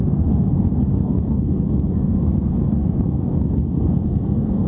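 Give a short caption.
Steady cabin noise of an Airbus A310-325 climbing after takeoff: an even, low rumble of the jet engines and rushing air heard inside the cabin beside the wing.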